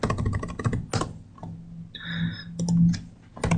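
Computer keyboard typing: irregular key clicks with short pauses as figures are typed into spreadsheet cells.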